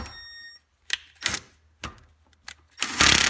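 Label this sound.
impact driver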